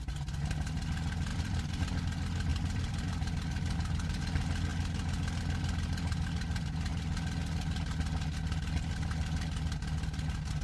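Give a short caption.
Daimler-Benz DB 605 inverted V12 aircraft engine of a Messerschmitt Bf 109G-2 being started, heard from the cockpit: the inertia starter engages with a short whine.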